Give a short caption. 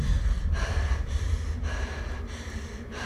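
Horror movie trailer soundtrack starting.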